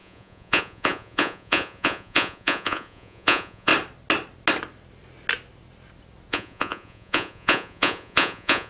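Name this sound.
hammer on anvil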